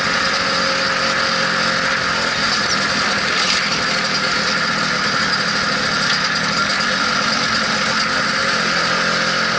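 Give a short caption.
Lambretta SX 200 scooter's two-stroke single-cylinder engine running while cruising, its pitch easing and rising a little now and then with the throttle.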